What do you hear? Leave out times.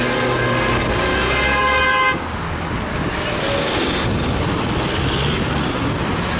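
Race convoy cars passing close one after another, each a rush of engine and tyre noise.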